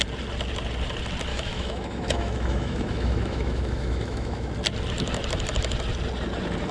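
Shimano Curado baitcasting reel being cranked to retrieve a lure, with three sharp clicks and a quick run of fine ticks about five seconds in. Under it is a steady low rumble from the boat.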